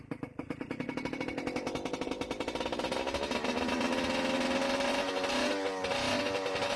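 125 cc motorcycle engine breathing through an aftermarket titanium exhaust pipe, idling with even pulses, then revved up steadily to a high held pitch for a few seconds before dropping back near the end.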